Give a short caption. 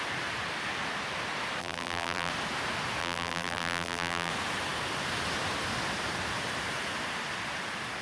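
Waves breaking on a sandy beach, a continuous rush of surf that rises and falls gently as the waves come in.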